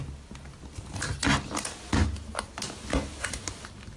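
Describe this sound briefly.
Irregular sharp clicks and light taps, roughly a dozen of them, as the black plastic cap of the sound valve is pressed shut on the lid of an aluminium Bialetti Moka Sound pot and the pot is handled.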